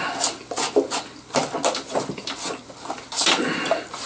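Crunching and chewing of hard, dry oven-baked pizza rolls, with scattered clicks and knocks of hands, plates and a soda can on a wooden table.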